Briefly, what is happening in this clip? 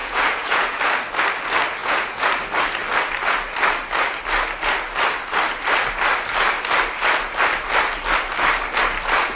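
Theatre audience applauding in rhythmic unison clapping, a steady even beat.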